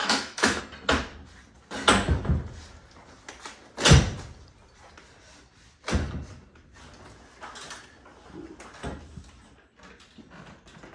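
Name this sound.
garage door opener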